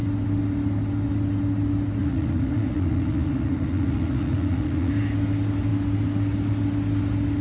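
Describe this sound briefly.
Steady cabin drone of a Boeing 767-300ER taxiing, its turbofan engines at low taxi power, heard from inside the cabin. A constant low hum with two strong steady tones, no spool-up.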